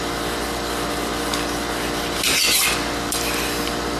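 Chef's knife cutting through raw geoduck meat on a cutting board: one short scraping stroke of the blade against the board about halfway through, then a single sharp tap of the blade on the board.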